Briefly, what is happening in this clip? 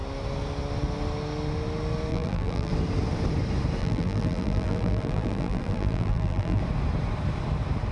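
Motorcycle engine accelerating.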